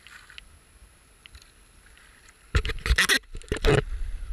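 Kayak running a shallow rapid: faint rushing water at first, then two loud splashing bursts of water against the hull and camera about two-thirds of the way in, followed by a steady low rumble.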